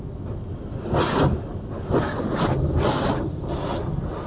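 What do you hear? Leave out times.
Car-wash water spray hitting the car's windshield and body, heard from inside the cabin as a hiss that comes in bursts.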